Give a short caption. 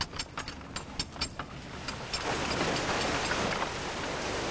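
Canal lock paddle gear being wound up with a windlass, its ratchet giving a run of sharp clicks.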